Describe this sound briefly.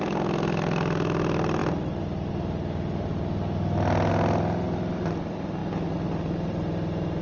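Harley-Davidson Road Glide Special's Milwaukee-Eight V-twin running under way, its pitch rising and falling as the rider accelerates and eases off, with gusts of wind rushing over the microphone.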